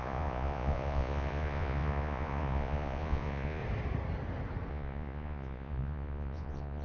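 Boeing 767-300F freighter's two General Electric CF6-80C2 turbofans at takeoff thrust as it climbs away, a broad jet rumble that fades over the second half.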